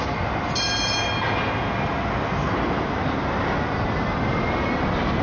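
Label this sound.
tram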